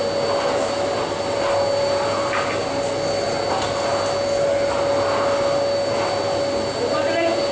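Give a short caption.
Vacuum cleaner running steadily with an even, high motor whine, and a few short knocks and clatters in between.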